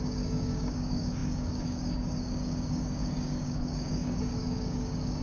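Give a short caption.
Steady high-pitched chirring background with a low steady hum beneath it, unchanging throughout.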